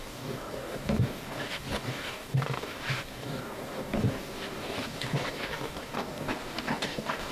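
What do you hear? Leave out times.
Irregular metal clicks and knocks of a wrench working an oil drain plug under a pickup truck, with a few louder knocks spread through.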